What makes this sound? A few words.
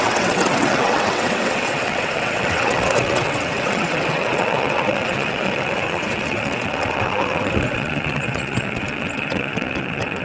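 miniature train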